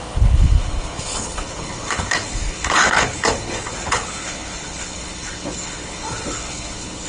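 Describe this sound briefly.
Lidded plastic food containers being handled and stacked.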